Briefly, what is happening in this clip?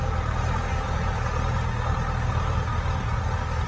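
Kubota M6040 tractor's diesel engine running steadily under load as it pulls a disc plow through dry, stony soil.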